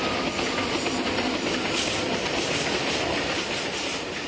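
Model train of an electric locomotive and coaches rolling along the layout's track, wheels clattering over the rail joints with a steady rolling rumble. It begins to fade near the end as the train moves away.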